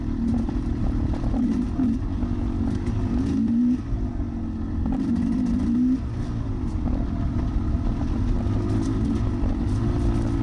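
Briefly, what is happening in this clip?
KTM dirt bike engine running continuously, its pitch wavering up and down as the throttle is worked.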